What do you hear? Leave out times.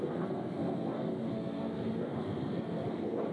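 Live death/black metal band playing: a loud, unbroken wall of distorted guitars and fast drumming, dull and lacking treble in a low-fidelity recording.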